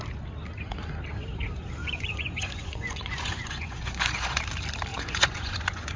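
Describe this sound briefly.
Waterfowl calling.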